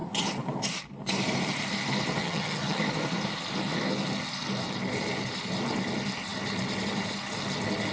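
Aerosol can of motorcycle chain cleaner spraying: two short bursts, then a long continuous hiss as the chain is sprayed down.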